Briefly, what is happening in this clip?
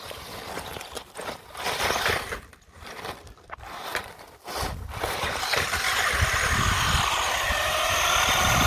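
Electric motor and gears of a WLToys 12427/12428 RC buggy whining in short bursts as the throttle is blipped.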